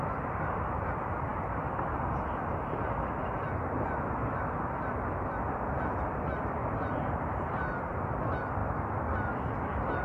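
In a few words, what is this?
goose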